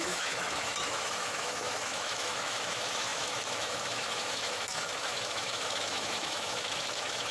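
Onion, ginger and garlic masala paste sizzling steadily in oil in a pan, being fried down until the oil separates. A metal spatula clicks briefly against the pan about half a second in and again about four and a half seconds in.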